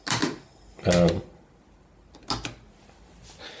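Two sharp knocks or clicks, one just after the start and one about two and a half seconds in, the second followed by a couple of lighter ticks, with a man's short 'um' between them.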